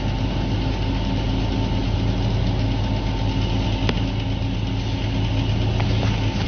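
City transit bus engine running steadily, a low hum heard from inside the passenger cabin, with a few sharp clicks and rattles from the bus partway through.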